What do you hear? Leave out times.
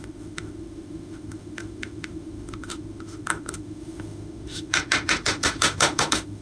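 Eyeshadow being scraped out of a plastic palette with a small tool and knocked loose.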